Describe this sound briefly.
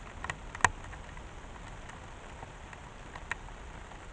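Steady rain falling, with scattered sharp drip ticks.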